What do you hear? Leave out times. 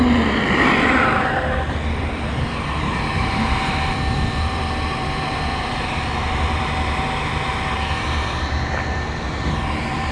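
Traxxas X-Maxx 8S electric RC monster truck's brushless motor and drivetrain whining as it drives on asphalt.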